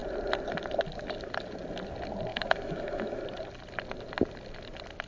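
Underwater ambience over a coral reef, heard through a submerged camera: a faint, even water hiss with many scattered sharp clicks and crackles.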